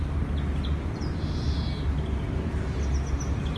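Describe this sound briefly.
Birds chirping.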